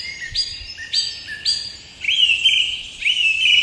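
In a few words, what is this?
bird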